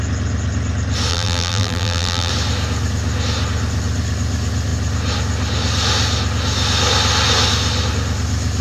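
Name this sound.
airbrush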